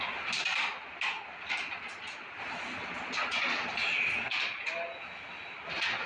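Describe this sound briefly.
Sharp wooden clicks and clacks of a carrom striker hitting carrom men and the pieces knocking into one another and the board frame, many short hits scattered through.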